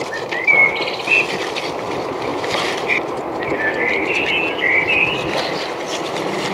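Small birds chirping on and off over a faint, steady background hiss.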